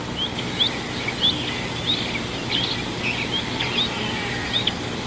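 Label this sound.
birds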